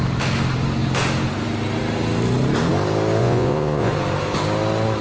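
BMW M2's twin-turbo straight-six exhaust pulling away: a steady low idle, then the revs climb for about a second, drop sharply about four seconds in, and climb again.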